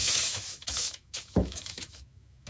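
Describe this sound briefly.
Brushing and wiping strokes sweeping up sanding dust and glitter from a work surface, in short hissing bursts, with a few knocks of tools or pieces being set down.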